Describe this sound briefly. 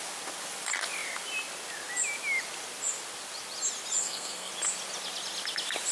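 Small songbirds singing faintly.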